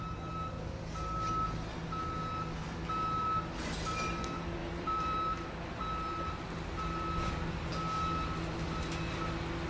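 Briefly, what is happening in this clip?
Excavator's diesel engine running steadily while it lifts and swings a slung load.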